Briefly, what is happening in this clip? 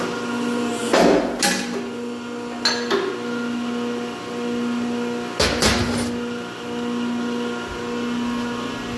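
Piranha 35-ton punch press running with a steady electric hum, with sharp metal clunks.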